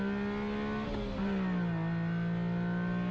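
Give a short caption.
Small three-cylinder kei-car engine heard from inside the cabin, accelerating hard through the gears.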